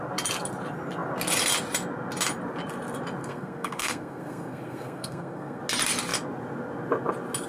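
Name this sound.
fishing reel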